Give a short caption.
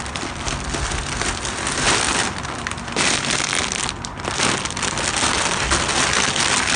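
Thin plastic mailer bag and plastic-wrapped yarn skeins crinkling and rustling in irregular bursts as they are handled and unpacked by hand.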